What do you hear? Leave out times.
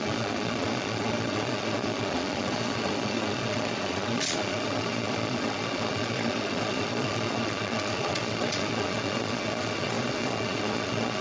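Steady hum and whirr of a running workshop heater.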